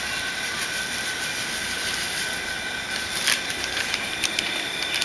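Propane burner running steadily under a kettle of wort at a full boil: a constant rushing with a faint steady high tone, and a short click about three and a half seconds in.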